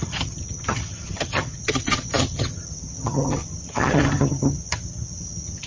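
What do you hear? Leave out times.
Wood fire crackling in a small portable charcoal grill as it burns down to coals, with scattered sharp pops, shuffling footsteps on the ground and a steady high insect drone.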